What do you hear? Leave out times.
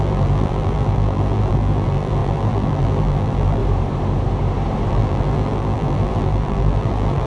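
Cessna 172 Skyhawk's piston engine and propeller droning steadily in cruise, heard from inside the cabin.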